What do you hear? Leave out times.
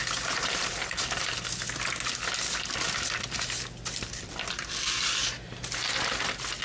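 Freshly popped popcorn rustling and crackling as it is pushed by hand over the rim of one bowl and spills into another. The rustle is dry and continuous, full of small crackles.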